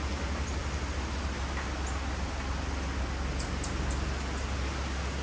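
Steady outdoor noise, an even hiss over a low rumble, with a few faint, short high squeaks about three and a half seconds in.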